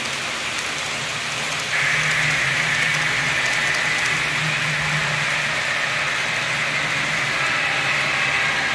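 Model freight trains running around a multi-level track helix: a steady hiss of wheels on rails over a low motor hum, getting louder about one and a half seconds in.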